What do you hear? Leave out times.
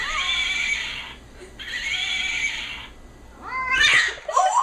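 Domestic cat yowling: a few short harsh calls.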